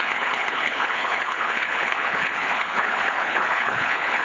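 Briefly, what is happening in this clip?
Large crowd of children and adults applauding, a steady, dense clapping that neither builds nor fades.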